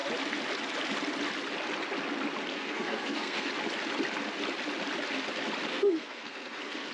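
Small creek's water running steadily over rocks, a constant rushing trickle that becomes a little quieter near the end.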